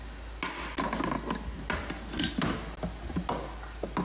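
Light, irregular knocks and clacks of toy cookware and play-kitchen parts being handled and set down on a wooden toy kitchen, about seven separate knocks.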